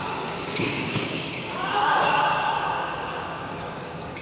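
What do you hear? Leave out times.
Badminton doubles play in an echoing sports hall: repeated sharp racket strikes on the shuttlecock at irregular intervals through rallies, with players' voices in between.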